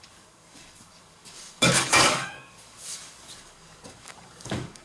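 Stainless steel bowl and metal kitchen tongs being put down: one loud metallic clank with a brief ringing tail about two seconds in, and a shorter, duller knock near the end.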